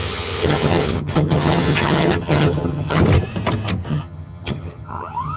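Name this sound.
VCR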